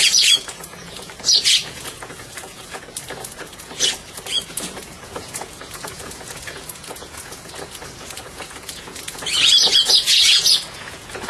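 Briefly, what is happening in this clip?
Eurasian tree sparrows at a seed tray chattering in several loud bursts of rapid, high chirps, the squabbling calls of birds fighting over food, with faint ticks between the bursts.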